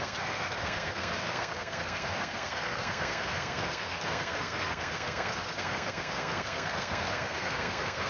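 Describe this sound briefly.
Heavy rain mixed with small hail coming down hard on a concrete patio: a dense, steady hiss of countless impacts.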